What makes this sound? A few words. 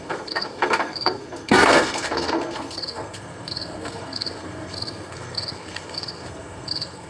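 cricket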